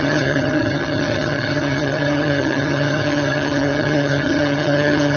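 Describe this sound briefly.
Electric lapidary grinding and polishing machine running with a steady motor hum, while a jasper stone on a dop stick is pressed against the spinning wheel.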